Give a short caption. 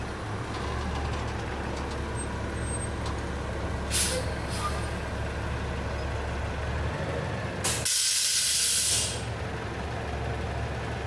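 Mack front-loader garbage truck's natural-gas engine idling steadily, with a few short knocks and brief air hisses.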